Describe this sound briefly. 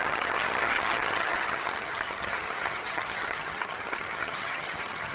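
Audience applauding, with sharp single claps standing out in the dense clapping.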